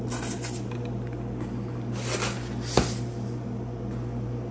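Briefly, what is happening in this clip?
Ground coffee being scooped from a plastic tub and tipped into a paper filter in a drip coffee maker's basket: a few short rustling pours and a light tap, over a steady background hum.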